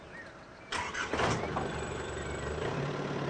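Pickup truck engine cranked and catching about half a second in, then idling steadily.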